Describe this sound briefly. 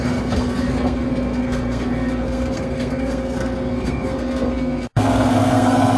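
McElroy Talon 2000 butt fusion machine running, a steady engine drone with a constant hum.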